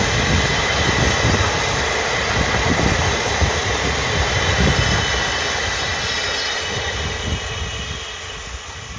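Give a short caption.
A locomotive-hauled train of old-type passenger coaches running away along the track. The wheels rumble and knock irregularly over the rail joints, and the sound fades steadily as the train recedes.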